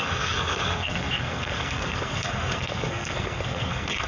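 A few light clinks of a metal ladle and chopsticks against the aluminium hot-pot and china bowls during a meal, over a low steady background.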